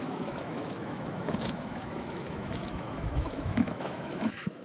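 Metal tack on a saddled mule jingling in light, irregular clinks as the mule shifts and steps in snow, with a few soft steps near the middle.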